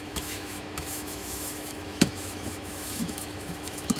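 Hands rubbing and smoothing a sheet of glued, painted paper flat, a dry papery rubbing. There is one sharp click about two seconds in, with a few fainter taps.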